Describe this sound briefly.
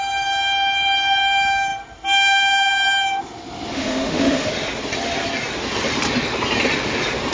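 Passing express train of LHB coaches.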